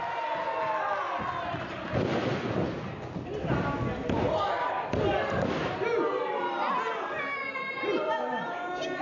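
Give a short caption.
Spectators shouting and talking over a pro wrestling match, with about five sharp slams and thuds spread through it as wrestlers hit the ring and each other.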